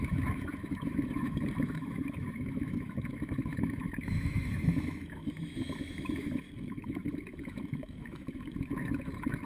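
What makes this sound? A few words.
scuba bubbles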